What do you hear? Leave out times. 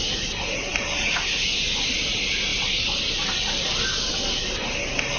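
Automatic rotating-drum stir-fry machine cooking noodles: a steady sizzling hiss, with a few light clicks and knocks.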